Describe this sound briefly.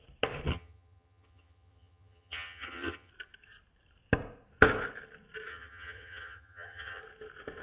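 Close-miked biting and chewing of a sugar-coated jelly marmalade and meringue candy on a stick.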